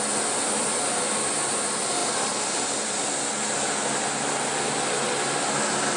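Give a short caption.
Five-roller solventless silicone coating machine running: a steady, loud mechanical hiss and hum of the line in operation, with faint steady tones under it and no change in level.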